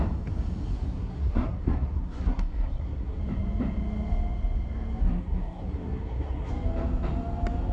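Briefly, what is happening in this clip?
Keisei Line electric train running on track, a steady low rumble with repeated clicks of the wheels over rail joints.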